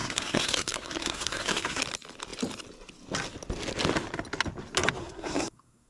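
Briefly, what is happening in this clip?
Close handling noise of fishing gear: scattered clicks and rustles.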